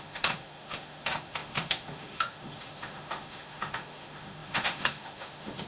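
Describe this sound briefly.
Irregular plastic clicks and taps as a Lenovo G50 laptop's palmrest top cover is pressed down onto the base and its clips snap into place.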